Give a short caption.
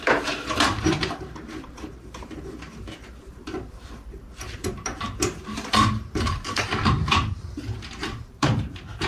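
Scattered knocks, clicks and clatter of tools and metal furnace parts being handled during reassembly, in two busier spells with a low steady hum beneath.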